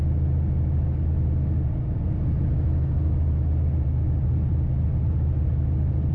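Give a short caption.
Heavy truck's diesel engine droning steadily under load, heard from inside the cab as it pulls a light load uphill.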